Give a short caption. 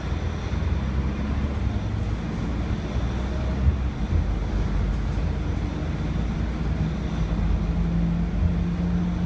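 Mercedes-Benz OC500LE city bus under way, heard from inside the cabin: a steady low drone from its rear-mounted OM457hLA 12-litre inline-six diesel and ZF six-speed automatic.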